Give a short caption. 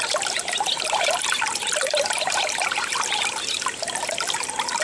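Shallow stream water trickling and babbling over stones: a steady flow made of many small overlapping gurgles.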